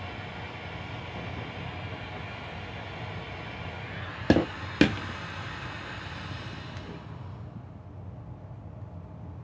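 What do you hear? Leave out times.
Handheld propane torch burning with a steady hiss as its flame melts the frayed end of a nylon rope.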